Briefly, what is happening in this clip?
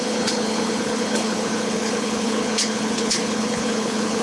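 Steady machine hum from the wafer bonder and its surrounding equipment, with a few sharp metallic clicks and knocks as the metal bond chuck is handled and set into the bond chamber.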